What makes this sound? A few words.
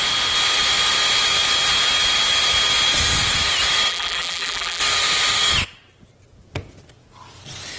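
drill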